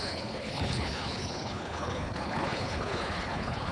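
A basketball bouncing on a hardwood gym floor, with a couple of sharp thumps about a second in, over voices echoing in the hall.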